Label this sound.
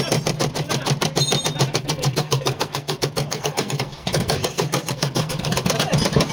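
hammer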